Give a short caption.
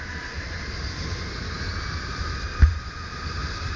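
Onboard sound of a Sodi RSX2 electric go-kart lapping: the electric drive's whine rises and falls with speed over a steady low rumble of tyres and wind.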